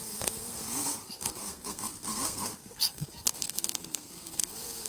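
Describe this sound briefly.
ATV (quad) engine revving up and down repeatedly while riding, its pitch rising and falling over and over, with a rushing hiss and scattered sharp knocks.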